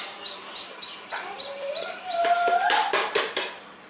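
A small bird chirping, a short high note repeated about three times a second, stopping a little over halfway through. A few sharp clicks follow near the end.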